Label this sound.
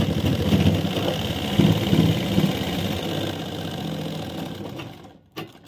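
sewing machine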